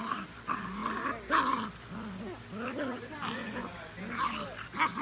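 Several Hungarian Vizsla puppies growling at each other as they play-fight, in many short, wavering growls with brief higher yelps mixed in.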